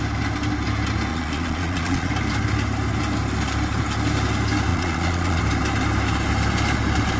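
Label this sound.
tractor engine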